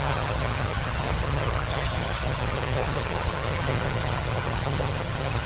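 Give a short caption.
Steady rushing outdoor noise of moving water and wind, with wind buffeting the microphone as a fluctuating low rumble.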